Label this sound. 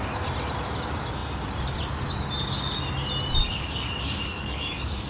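songbirds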